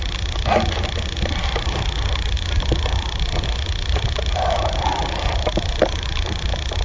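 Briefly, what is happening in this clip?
A wild canine caught in a steel leg-hold trap snarls and growls in short bursts.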